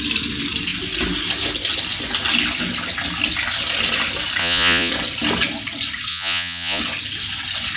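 Kitchen tap turned on just after the start, then water running steadily into the sink.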